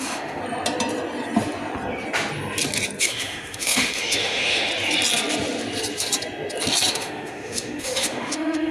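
Handling sounds from a REMI clinical centrifuge as its lid latch is worked and the lid is lifted: small clicks and rattles, one sharp click about three and a half seconds in, and plastic packing rustling.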